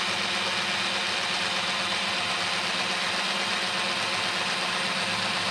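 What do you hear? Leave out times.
Parkside cordless angle drill running under load at a steady speed as it bores at an angle through wood. It holds one steady pitch the whole time and gets through with no problems.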